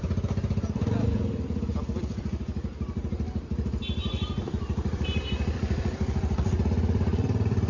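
A small engine idling with a rapid, even low throb, louder in the last few seconds. A couple of short high chirps sound about halfway through.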